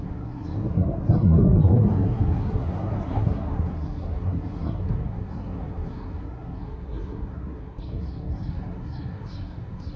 berlin, friedelstraße: vor griechischem restaurant - the city, the country & me: in front of a greek restaurant
in front of the greek restaurant "taverna odysseus", pedestrians, traffic noise and a upcoming thunderstorm
the city, the country & me: june 6, 2011
99 facets of rain
Berlin, Germany, 6 June 2011, 16:21